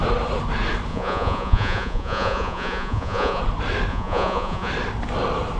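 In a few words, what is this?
breathing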